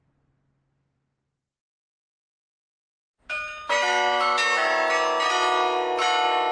Carillon de la collégiale église St Piat - Seclin (Nord)
Ritournelles automatisées
France métropolitaine, France